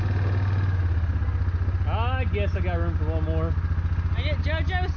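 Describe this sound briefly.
ATV engine running steadily under way as the quad is ridden, a loud low drone.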